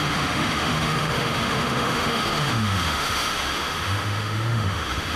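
Kawasaki jet ski running across a lake, its engine drone under the rush of water spray and wind on the microphone; the engine note falls about two seconds in.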